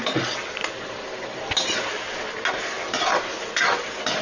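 A metal spatula stirring and scraping potatoes and whole onions through thick frying masala in a steel kadhai, with a low sizzle under several sharper scrapes against the pan. The sound cuts off suddenly just before the end.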